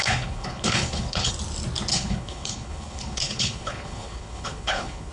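Socket ratchet wrench clicking in short, irregular runs as the nuts on the rear-wheel sprocket bolts of a motorized-bicycle kit are tightened. Faint.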